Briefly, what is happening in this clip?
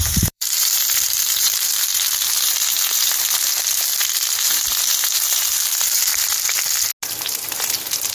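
Breakfast food sizzling and spitting in fat in a Petromax SP32 wrought iron skillet: sausages, square sausage, black pudding, tattie scones and eggs. A steady hiss runs throughout.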